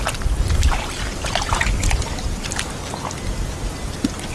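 Hands scooping and feeling through shallow muddy water, making small irregular splashes and squelches, most of them in the first half, over a low rumble.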